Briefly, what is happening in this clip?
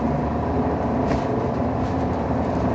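City transit bus engine and drivetrain heard from inside the passenger cabin while the bus drives along. The engine note rises and drops several times as the bus speeds up and changes gear.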